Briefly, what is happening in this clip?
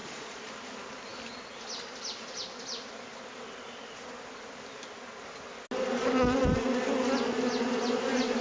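A colony of wild honey bees buzzing as a steady, dense hum while their nest in a rock crevice is opened by hand.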